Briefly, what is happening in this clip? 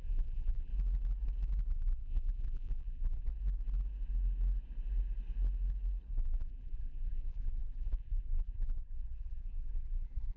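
Car driving at street speed, heard from a camera mounted on its hood: a loud, steady low rumble of the vehicle and its tyres on the road.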